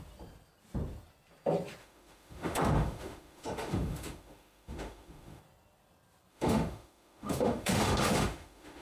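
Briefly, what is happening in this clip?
Wooden knocks and bumps as a plank is pressed, shifted and knocked into place against the wall framing: about ten irregular thuds, with a louder cluster late on.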